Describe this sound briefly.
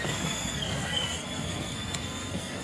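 Electric ride-on toy truck (24V) driving on pavement: the drive motors whine at a wavering pitch over the rumble of hard plastic wheels rolling on the path, slowly fading as it moves away.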